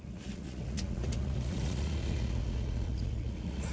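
Car engine and road noise heard from inside the cabin, growing louder about a second in as the car picks up speed, then a steady low hum.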